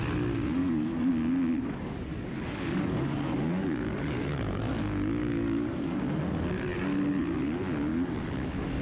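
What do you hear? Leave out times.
450cc four-stroke supercross motorcycle engine, heard from on board, revving hard up and down as the throttle opens and closes and gears change.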